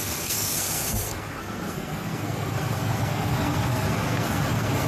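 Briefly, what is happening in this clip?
Kitchen tap running water over red chili peppers being rinsed by hand.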